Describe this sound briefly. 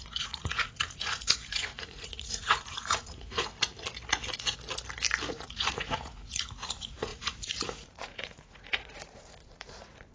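Crunching and chewing of a crispy fried Korean corn dog.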